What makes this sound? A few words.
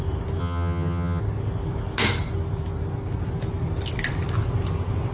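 egg cracking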